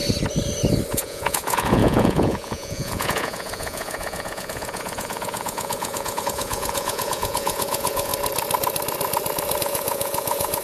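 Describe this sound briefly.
Small model steamboat steam engine starting up.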